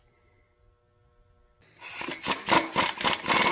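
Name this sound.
impact wrench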